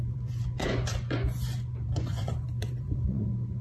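Tarot cards being shuffled and handled: soft, scattered flicks and taps of card stock, over a faint steady low hum.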